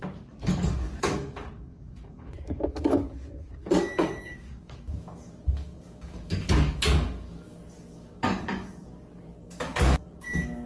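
Microwave oven being used: clunks and knocks of its door and the cabinet, the loudest about six and a half and nine and a half seconds in, and a short keypad beep about three and a half seconds in. Near the end come two more beeps, then the microwave starts running with a steady hum.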